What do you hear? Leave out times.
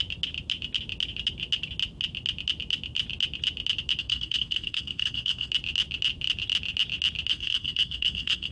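Northern cricket frog (Acris crepitans) calling.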